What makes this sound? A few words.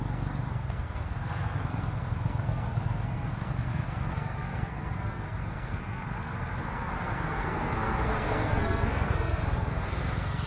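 vehicle engine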